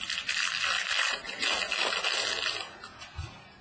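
Wrapper of a Bowman Jumbo baseball card pack being torn open and crinkled: a dense crackling rustle lasting about three seconds, with a couple of sharper snaps near the middle.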